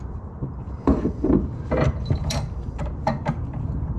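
Metal coilover parts handled on a wooden workbench: an aluminium camber plate set down on the wood with a knock about a second in, then several lighter clicks and clinks of metal parts against each other and the bench.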